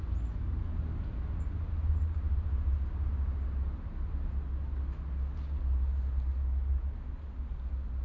stereofeldaufnahmen im juni 2008 mittags
vogel im gebüsch, parkatmo, fahrradfahrer, passierender zug und strassenverkehr venloerstr.
project: klang raum garten/ sound in public spaces - in & outdoor nearfield recordings
18 June